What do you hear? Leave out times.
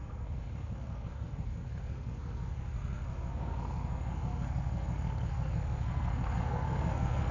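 A train approaching and passing close by, its heavy engine running with a steady low hum.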